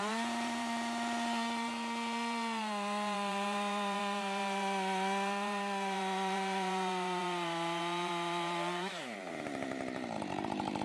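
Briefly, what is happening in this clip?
Gasoline chainsaw boring into a tree trunk at full throttle, its engine note sagging slightly under load.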